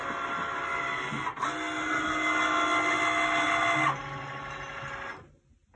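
Cricut Maker cutting machine's motors whining as it drives its tool carriage along the rail over the loaded mat at the start of a job. The whine shifts pitch twice and stops about five seconds in.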